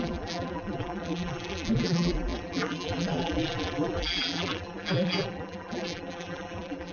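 Metal clanks and knocks from stainless steel oil press parts being handled: the end cap with the 12 mm nozzle being fitted on the stopped press head. There are a handful of separate knocks, the loudest about one and a half seconds in and about four and a half seconds in, some with a short metallic ring.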